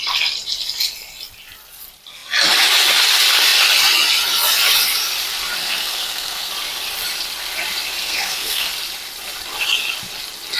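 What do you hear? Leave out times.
Battered oyster mushroom going into hot deep-frying oil: a few light clicks of metal tongs.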